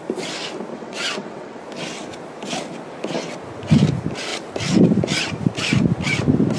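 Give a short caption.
A hand rubbing acrylic paint across a canvas on an easel.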